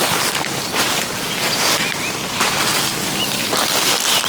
drava, riverbed, dvorjane - walk on sand, power line